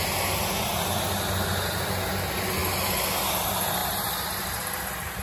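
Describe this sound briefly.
A Northern diesel multiple unit runs past the platform with high-pitched wheel squeal that fades away. After a sudden cut, a steady loud rumble of diesel train engines and wheels on rail runs as a Class 156 unit comes in.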